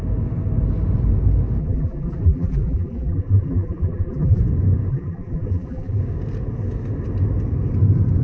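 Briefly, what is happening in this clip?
Steady low rumble of a car in motion, road and engine noise heard from inside the cabin.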